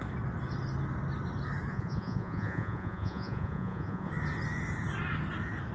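Birds calling over and over, with crows cawing among them, over a steady low rumble.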